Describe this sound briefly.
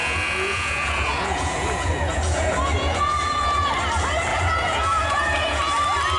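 Basketball being dribbled on a gym's hardwood floor during a game, with shouting voices from players and spectators echoing in the gym.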